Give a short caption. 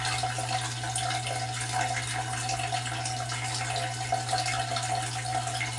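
KitchenAid KDTM604 dishwasher filling with water, a steady hiss of running water over a low valve hum.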